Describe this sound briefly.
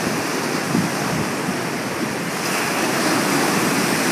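Wind-driven surf breaking and churning over a rocky shore, with wind buffeting the microphone.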